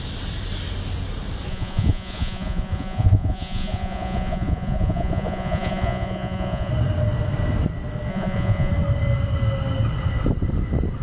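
Electric multiple-unit train running past along the platform: a steady low rumble of wheels on rail, with a drawn-out whine that falls slowly in pitch, typical of a train braking. A thin, steady high squeal joins partway through, and there are a few wheel clicks near the end.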